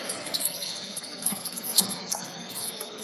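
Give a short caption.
Sneakers squeaking in short, high chirps on a hardwood basketball court during play, over the echoing noise of a large gym. A few sharp knocks.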